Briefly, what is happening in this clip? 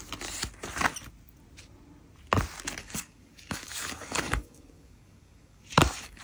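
Tarot cards being handled and flipped through by hand: short papery rustles and slides in irregular bursts, with quiet gaps between.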